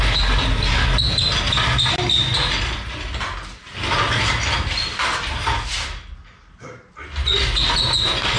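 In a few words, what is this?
mechanism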